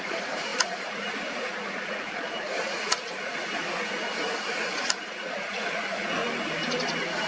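Steady background hiss with a faint low hum, broken by a sharp click about every two seconds; the hum grows a little stronger near the end.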